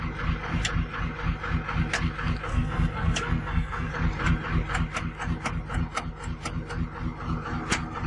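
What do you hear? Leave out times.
Diesel engine of a Kato 25-ton rough-terrain crane running steadily, with scattered sharp clicks over the steady engine note.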